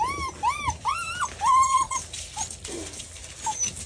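Golden retriever puppy whining in a quick run of short rising-and-falling whimpers, about three a second, that ends about two seconds in with a longer, level whine. After that there are only faint rustles, with a sharp click near the end.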